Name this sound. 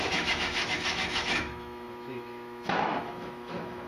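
metal scraping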